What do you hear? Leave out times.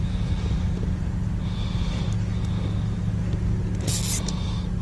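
Steady low engine rumble of heavy trucks and machinery at a neighbouring concrete plant.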